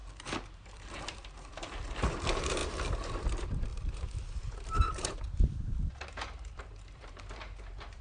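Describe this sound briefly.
Bruder plastic toy trucks rolling over rough paving stones.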